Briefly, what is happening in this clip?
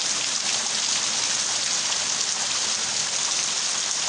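Heavy rain pouring steadily, a dense even hiss of drops on surfaces.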